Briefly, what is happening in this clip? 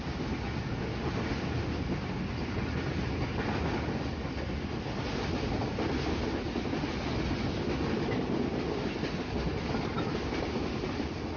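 Pakistan Railways passenger coach running at speed, heard from an open window: a steady loud rumble of wheels on the track, with occasional clacks as the wheels cross rail joints.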